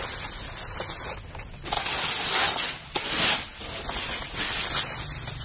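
Banana plant leaves and stalk rustling and crackling as they are handled, with louder swishes in the middle and a few sharp snaps.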